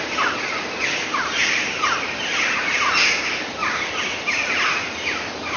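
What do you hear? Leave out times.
A chorus of many birds chirping and calling, short calls overlapping one another in quick succession without pause.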